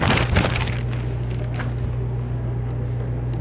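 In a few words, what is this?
paper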